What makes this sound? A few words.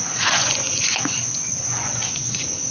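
knife chopping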